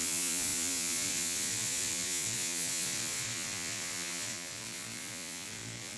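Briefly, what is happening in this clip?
PVC plastic pulverizer line running steadily: the mill, its air conveying and the vibrating sieve make a loud, continuous rushing hiss over a steady low hum.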